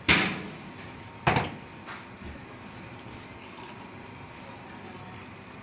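Two loud, sharp clatters about a second apart, each fading quickly, from stainless steel teh tarik mugs and pitchers being handled on a steel counter, followed by a few fainter knocks over a steady background noise.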